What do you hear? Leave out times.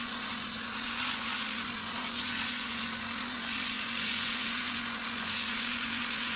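Harbor Freight pressure sandblaster blasting sand from a hand-held nozzle onto weathered teak wood: a loud, steady hiss with a steady hum underneath.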